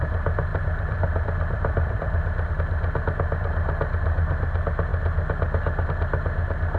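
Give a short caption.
Single-engine light aircraft's piston engine and propeller idling, heard inside the closed cockpit as a steady, even low drone.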